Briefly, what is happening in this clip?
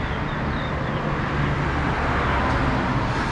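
Steady outdoor background noise of distant road traffic.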